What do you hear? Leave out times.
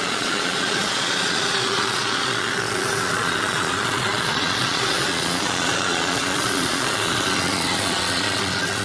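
Upright vacuum cleaner running on carpet: a steady motor hum with a constant rush of air, shifting slightly in tone as it is pushed back and forth.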